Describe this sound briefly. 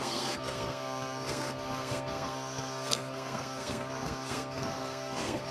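Vacuum cleaner running steadily with its crevice tool dragged over a shag rug, the motor hum overlaid by scratching and crackling as crunchy debris is sucked out of the pile.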